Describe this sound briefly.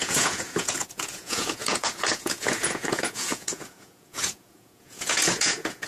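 Small clear plastic parts bag crinkling and rustling as it is handled and opened, in irregular bursts with a couple of short pauses.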